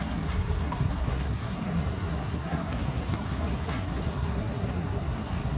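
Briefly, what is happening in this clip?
Steam traction engine running while belted to a sawmill: a steady low rumble with faint scattered clicks.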